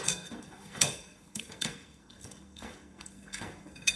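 A few sharp clicks and light taps of someone eating from a ceramic plate with a metal spoon and handling fried fish, the strongest right at the start, with quiet between.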